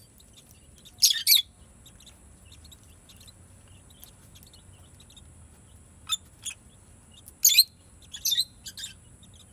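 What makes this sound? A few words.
lovebird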